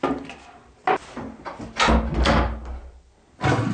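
A few clunks and knocks, the loudest a deep thud about two and a half seconds in. Then, near the end, a toilet starts flushing with a steady rush of water.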